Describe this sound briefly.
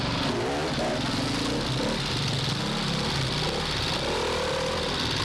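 Enduro dirt bike engine revving unevenly as it is ridden up a steep, rocky step, its pitch rising and falling with bursts of throttle.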